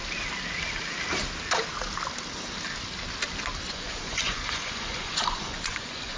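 Water lapping and trickling against a small boat's hull, with a few short sharp clicks scattered through it, two of them louder.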